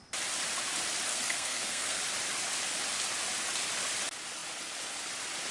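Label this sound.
stream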